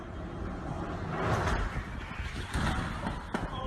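A BMX bike clattering and bumping down a metal escalator, ending in a crash as the rider falls.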